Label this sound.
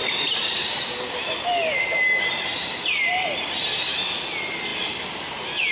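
bird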